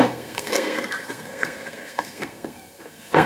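A metal food can being handled while a finger lifts its ring-pull tab. There is a sharp knock just after the start, light clicks and taps, and another knock about three seconds in.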